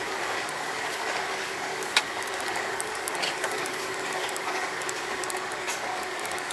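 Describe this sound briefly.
Passenger train running, heard from inside the car: a steady rolling noise with a faint steady hum, broken by a few sharp clicks.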